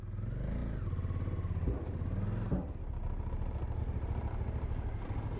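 Suzuki V-Strom 1050's V-twin engine running at low speed as the motorcycle rides up a ferry's steel loading ramp, with two short knocks about two and three seconds in.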